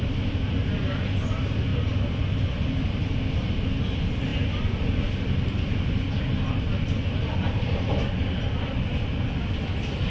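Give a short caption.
Interior running noise of a moving MTR train: a steady low rumble of the wheels and running gear on the track, with a constant hiss above it.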